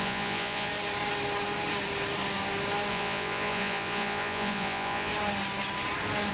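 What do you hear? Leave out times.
Heavy silage-harvesting machinery running steadily: a forage harvester and tractor engines droning under load, with a steady whine over a constant rushing hiss.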